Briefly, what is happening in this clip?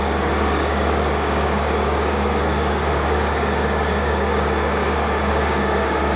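Case 1107 EX single-drum roller's diesel engine running steadily under way, heard close up from on board.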